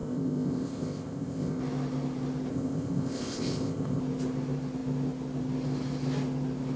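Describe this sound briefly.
A steady low electrical hum throughout.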